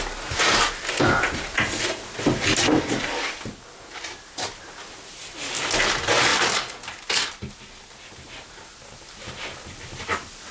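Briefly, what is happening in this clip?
OSB sheets being slid off a stack and handled: several scraping slides of board over board, with knocks and thumps in between as the sheets are lifted and stood against a wall.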